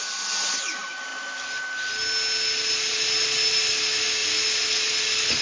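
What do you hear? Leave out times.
Shop vacuum running steadily with a table saw cutting wood.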